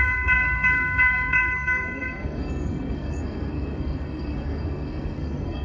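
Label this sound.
crossing bell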